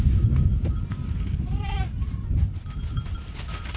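A goat bleats once about two seconds in, a single wavering call. Under it runs a heavy low rumble of wind and handling noise on the microphone while it is on the move.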